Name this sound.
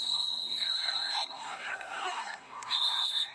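crowd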